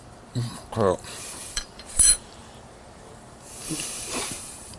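A short hummed voice sound from someone eating, then a metal fork strikes a small white bowl once with a bright, ringing clink about two seconds in. Soft breathy noises follow near the end.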